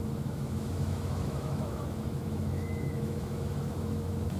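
A steady low mechanical drone of an engine running, with a faint steady hum above it that stops near the end.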